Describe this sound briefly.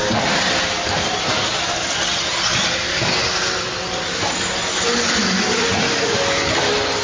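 Radio-controlled buggies running on a dirt track, a steady run of motor whine and tyre noise whose pitch shifts as they speed up and slow down.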